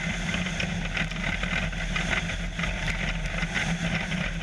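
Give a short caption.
Bobsleigh runners on the ice track at speed: a loud, steady noise that does not let up.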